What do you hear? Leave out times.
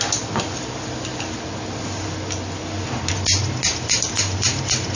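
Hairdressing scissors snipping through a combed-out section of hair.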